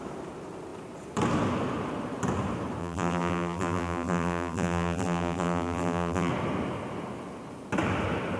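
A basketball bouncing on a gym floor, echoing through a large empty hall: a hard first bounce, then bounces coming quicker and quicker as the ball settles. Another loud bounce comes near the end and dies away in the echo.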